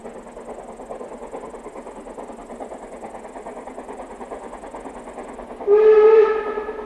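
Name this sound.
steam whistle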